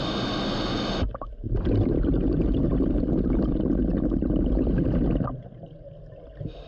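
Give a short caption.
Scuba diver breathing through a regulator underwater.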